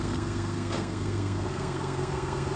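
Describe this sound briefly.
Jeep engine idling steadily, with its A/C compressor, converted to an onboard air pump, running. The compressor is not building pressure.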